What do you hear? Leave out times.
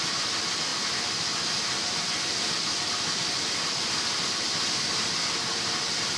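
Diesel-driven multifunction hammer mill running at speed while milling material to powder: a loud, steady machine sound with a strong high hiss.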